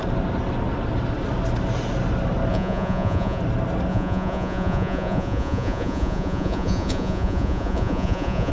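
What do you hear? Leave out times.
A steady engine drone, as of a road vehicle running nearby, with a few light clicks from a hand screwdriver driving screws into a plastic bracket.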